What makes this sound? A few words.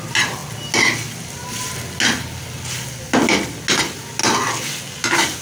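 stirring in pan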